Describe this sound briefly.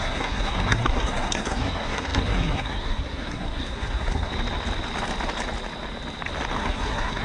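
Mountain bike rolling over a rough dirt trail, with a continuous clatter of small knocks and rattles and wind rumbling on the microphone. A steady high-pitched tone runs throughout.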